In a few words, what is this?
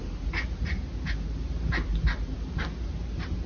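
crayon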